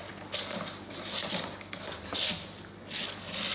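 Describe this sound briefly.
Insulated test leads scraping and rustling across a tabletop as alligator clips are handled and clipped together, with several small clicks from the clips.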